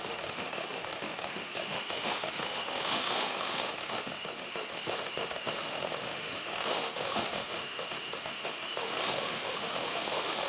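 Handheld electric mixer running, its beaters whipping cream cheese frosting in a stainless steel bowl. The motor hums steadily under a rattling clatter from the spinning beaters.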